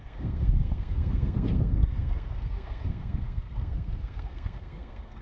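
Wind buffeting the camera microphone, an irregular low rumble, over faint open-water noise.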